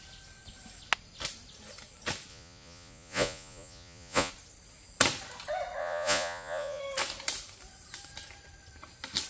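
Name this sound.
knocks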